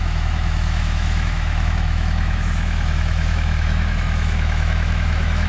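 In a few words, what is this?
diesel engine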